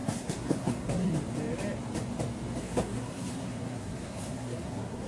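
A man's voice mumbling and laughing under his breath, mostly in the first two seconds, over a loud steady mechanical hum with a constant low tone. A few faint clicks.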